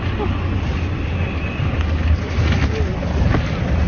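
Steady low engine and road rumble of a moving vehicle, heard from on board, with wind buffeting the microphone.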